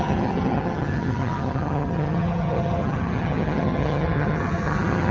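Front-wheel-drive dirt-track race cars running laps, several engines at once, their pitches rising and falling as the cars pass and go through the turns.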